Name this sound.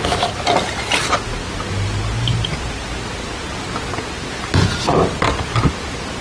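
plastic packaging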